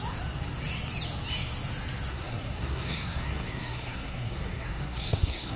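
Outdoor ambience with faint, scattered bird calls and chirps over a steady low rumble, and a few short downward-sliding calls near the end.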